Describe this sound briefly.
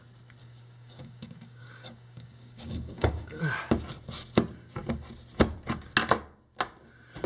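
Knife blade and slip-joint pliers working at the hard plastic ball of a Guinness can widget.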